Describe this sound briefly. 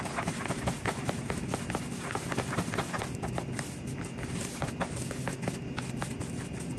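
A hand kneading and mixing raw ground-meat and rice stuffing in a bowl.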